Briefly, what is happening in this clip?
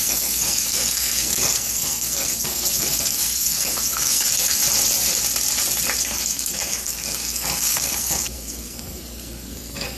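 Urad dal, garlic and chillies sizzling in hot oil in a stainless steel pan, roasting towards reddish-brown, with a silicone spatula stirring and scraping through them.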